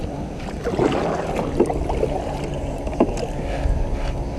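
A small boat being paddled along: paddle strokes in the water, with a couple of light knocks about two and three seconds in.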